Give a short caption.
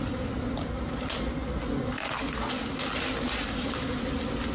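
Bees buzzing around freshly cut honeycomb: a steady low drone.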